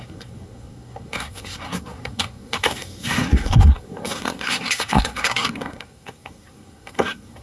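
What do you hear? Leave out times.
Fingers rubbing, scratching and pressing at a cardboard box insert, pushing a crushed card section back into shape, with two dull knocks.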